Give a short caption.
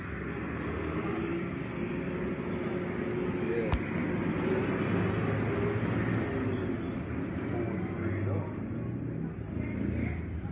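Street traffic.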